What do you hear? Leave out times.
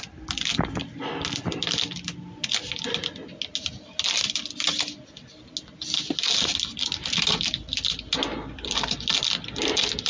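A cat playing with a plastic packing strap on a cardboard box, making irregular crackling clicks and rustles.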